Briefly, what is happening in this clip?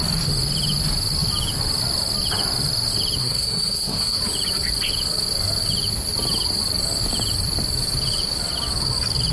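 Insects calling.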